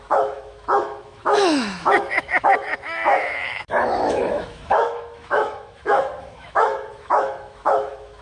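Dog barking over and over in a quick, even run of about two to three barks a second. Between about one and a half and four and a half seconds in, the run is broken by other sounds, including a falling tone.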